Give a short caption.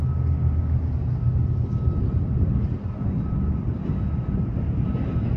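Heavy diesel demolition machinery running steadily with a deep hum. A thin high beeping tone repeats in short dashes over it.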